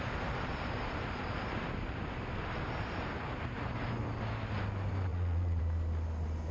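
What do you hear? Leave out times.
Yamaha Fazer motorcycle riding at speed, with heavy wind rush on the microphone over the engine.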